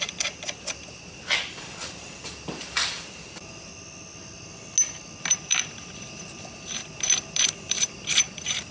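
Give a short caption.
Scattered light metallic clicks and clinks of a hand tap and tools against a steel plate held in a steel chuck as threads are cut by hand in drilled holes.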